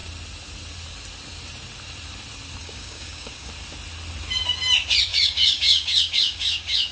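Dough pieces frying in hot oil with a steady sizzle. About four and a half seconds in, a bird starts a fast run of repeated squawking calls, about four a second, louder than the frying.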